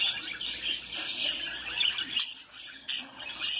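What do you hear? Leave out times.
Budgerigars chirping and chattering without pause, a dense stream of quick, sharp chirps.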